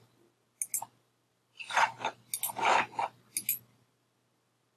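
A few faint, short clicks and rustles from a computer mouse or trackpad being used, scattered over the first few seconds.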